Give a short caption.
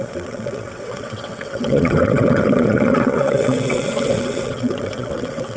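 Scuba diver breathing through a regulator underwater.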